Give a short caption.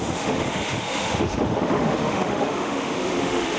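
Roller skate wheels rolling fast over asphalt, a steady rough roar mixed with wind buffeting the microphone.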